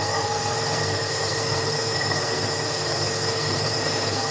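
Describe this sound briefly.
Homemade CNC milling machine cutting a solid aluminium round bar with an end mill: steady spindle and cutting noise with a constant whine, at an even level.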